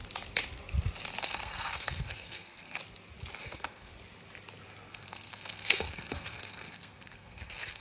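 Clear plastic wrapper on a paperback manga being torn and peeled off by hand, crinkling with sharp crackles. The crinkling is busiest in the first few seconds, eases off, then picks up again about six seconds in.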